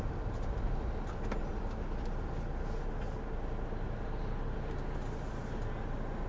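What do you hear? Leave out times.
Motorhome engine running, heard from inside the cab, as the vehicle pulls away and drives slowly.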